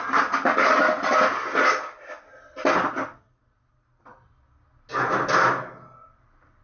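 Kitchen pots and bowls being handled, knocked and scraped in three bursts, with a little metallic ringing.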